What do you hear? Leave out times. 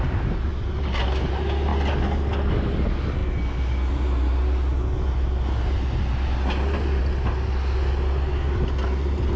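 Heavy construction machine's diesel engine running steadily, a continuous low drone with a steady whine above it and a few light knocks.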